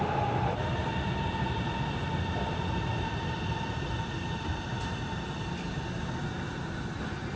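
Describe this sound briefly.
Guangzhou Metro Line 22 train pulling into an underground station.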